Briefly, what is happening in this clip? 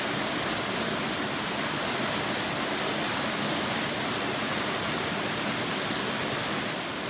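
Whitewater river rapids rushing steadily: the constant churn of a standing wave and the surrounding white water.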